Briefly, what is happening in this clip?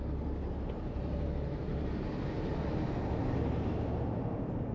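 Heavy-duty tow trucks' diesel engines running steadily, a deep rumble with a wavering drone.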